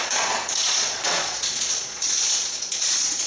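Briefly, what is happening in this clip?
Clear plastic packaging crinkling and rustling as it is handled, in several irregular bursts.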